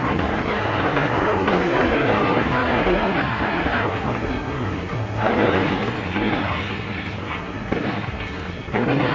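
War-film battle sound: a continuous rumble of explosions, with two sudden heavier blasts about five and a half and nine seconds in.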